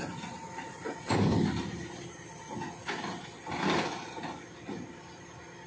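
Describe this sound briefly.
Crawler excavator on a lowbed trailer clanking and knocking as it shifts its weight.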